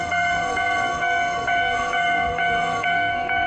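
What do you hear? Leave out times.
Level-crossing warning bell ringing in steady, regular strokes.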